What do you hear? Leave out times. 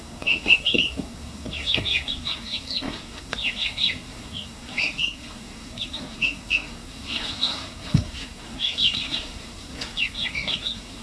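A brood of young chickens peeping and chirping over and over in short high calls, with scattered knocks and scuffles among them.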